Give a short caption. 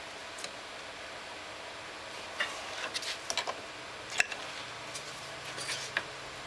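Steel seal puller prying at a tight pinion seal in an ATV rear differential housing: irregular sharp metal clicks and knocks as the hook catches, slips and levers against the seal and the housing, with the seal not yet moving.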